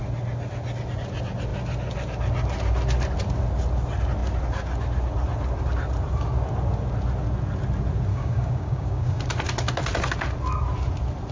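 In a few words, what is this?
dog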